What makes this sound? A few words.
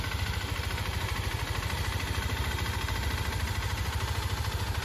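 motorcycle engine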